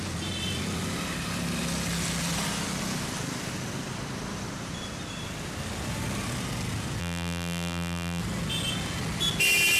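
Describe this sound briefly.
Road traffic: motor vehicles running past close by.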